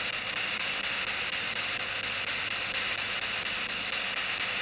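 Spirit box hissing with loud, steady radio static.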